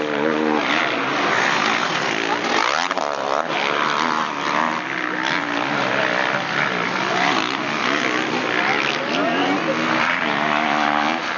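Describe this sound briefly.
Motocross dirt bike engines racing on a track, revving hard and shifting so that the pitch repeatedly rises and falls as bikes pass.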